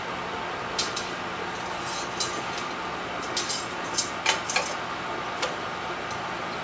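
Stainless steel kitchen tongs clicking and clinking in a scatter of sharp metallic clicks, over a steady hiss.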